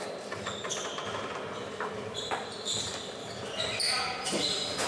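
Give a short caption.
Basketballs being handled.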